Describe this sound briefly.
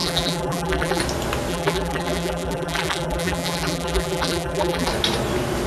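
Typing on a computer keyboard: scattered, irregular key clicks over a faint steady hum.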